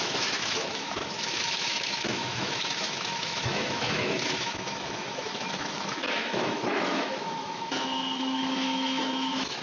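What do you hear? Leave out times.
Food-factory machinery: a steady hiss with clattering and rattling from mechanical mixer arms stirring in stainless-steel cooking kettles.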